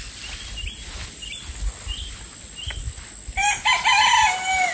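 A rooster crowing once, a single long call that starts about three and a half seconds in and drops in pitch at its end. Before it, a few short high bird chirps.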